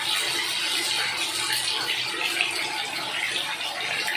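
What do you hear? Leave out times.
Masala-coated fish pieces deep-frying in hot oil in a frying pan.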